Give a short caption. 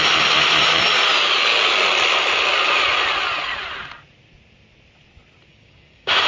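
Rotary hammer drill boring into brick for an anchor bolt hole.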